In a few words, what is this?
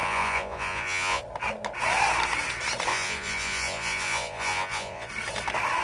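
RC toy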